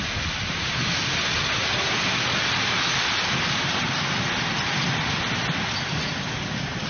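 A DB Class 103 electric locomotive and its passenger coaches passing close by: a steady rumble of wheels on rail under a wash of running noise, with a few faint clicks.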